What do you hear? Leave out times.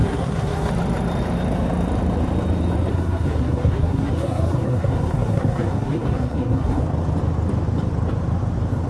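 British Rail Class 205 'Thumper' diesel-electric multiple unit running past, its four-cylinder English Electric diesel engine giving a deep, heavy throb.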